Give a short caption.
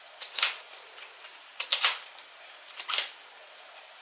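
Outer leaves of a raw globe artichoke snapped off one by one by hand.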